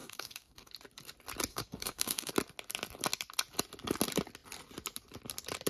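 Plastic wrapper of a 2022 Panini Prestige football card value pack being torn open and crinkled by hand: a dense run of crackles and snaps that stops near the end.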